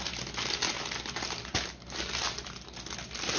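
Thin clear plastic bag crinkling as hands handle and open it, with a louder rustle near the end.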